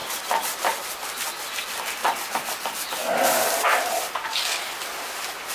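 Small paint roller rolling undercoat paint onto a plywood boat hull: a run of soft rubbing strokes. A louder stretch with one sharp click comes about three and a half seconds in.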